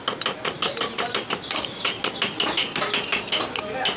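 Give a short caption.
Rivets being peened into a cooler motor's pressed-steel end cap, holding in a new bush retainer.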